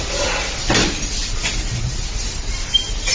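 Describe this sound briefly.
Blackboard duster rubbing chalk off a chalkboard in repeated wiping strokes.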